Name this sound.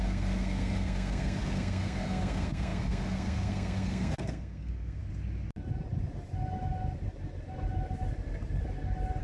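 railroad crossing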